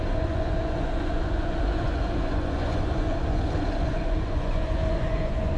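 Wind rushing over the microphone and tyre noise from a mountain bike rolling fast downhill on asphalt, with a steady hum.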